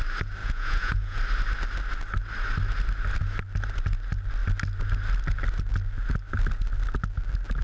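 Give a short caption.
Downhill mountain bike rattling down a rough gravel trail, heard from a helmet-mounted camera: a heavy steady rumble of wind and riding noise with frequent sharp knocks from the wheels and frame hitting stones and bumps.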